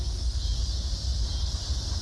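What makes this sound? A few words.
outdoor ambience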